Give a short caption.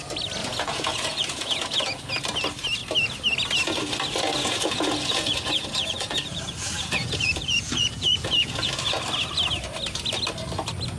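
A brood of ducklings peeping: many high, rapid peeps in overlapping runs.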